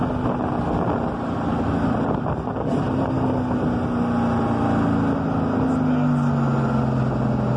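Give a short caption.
Air-cooled flat-six engine of a Porsche 911 race-car build, heard from inside the cabin as it is driven. It repeatedly accelerates, its note climbing in pitch and dropping back at each gear change. It settles into a steady cruise and eases off.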